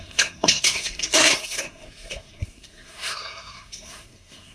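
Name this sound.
bucket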